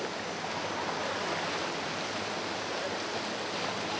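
Steady rushing and churning of rough, choppy water stirred up by boat wakes.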